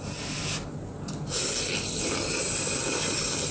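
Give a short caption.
A person eating hot instant ramen noodles, with several breathy puffs of blowing on a lifted mouthful and the slurping-in of noodles.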